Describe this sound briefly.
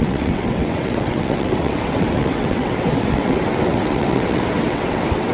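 Ocean surf: waves breaking and washing up the beach in a steady rush, with wind rumbling on the microphone.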